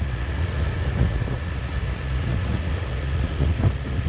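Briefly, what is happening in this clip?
Wind rushing over the microphone of a moving motorbike, with the bike's engine running steadily underneath.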